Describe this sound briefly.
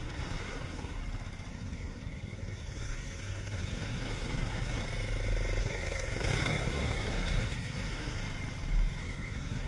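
Single-cylinder engine of a Honda 450 ATV running as it is ridden, with wind hiss on the helmet microphone.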